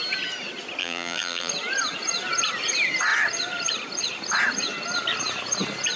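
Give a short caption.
Blue-tailed bee-eaters calling: short rolling calls, about ten in all at irregular intervals.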